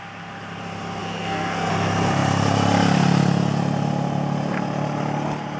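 A motorcycle engine passing along the road, growing louder to a peak about two and a half seconds in and then fading as it moves away.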